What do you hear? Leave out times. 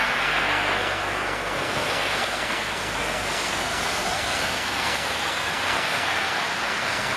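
Articulated lorries driving past on a wet road.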